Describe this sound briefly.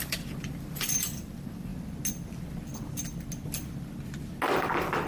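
Smith & Wesson .357 Magnum revolver being handled: scattered light metallic clicks and clinks.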